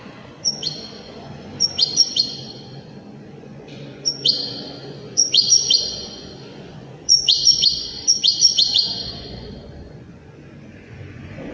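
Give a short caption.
European goldfinch singing.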